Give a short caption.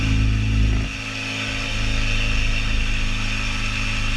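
An inflatable boat's outboard motor runs steadily at speed, with water rushing past the hull.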